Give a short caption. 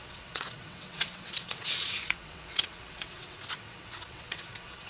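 Paper and cardstock rustling and sliding as the pages, flaps and tags of a handmade paper folio are handled, with scattered short soft taps, over a steady high hiss.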